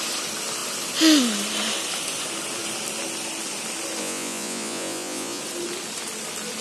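Heavy rain falling steadily on a flooded paved lane, an even hiss of rain on wet ground. About half a second in, one short, loud sound cuts through, its pitch falling.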